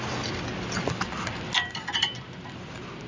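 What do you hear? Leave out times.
A bicycle rack's securing strap being worked around a bike's wheel and frame: scattered light clicks and rattles.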